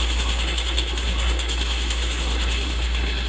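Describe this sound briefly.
Old film projector sound: the mechanism running with a steady low hum and hiss and a fast mechanical clatter.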